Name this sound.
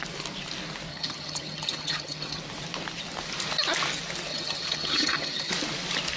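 monkey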